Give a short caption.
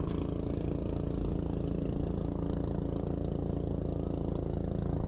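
Boat motor running steadily with an even, unchanging drone.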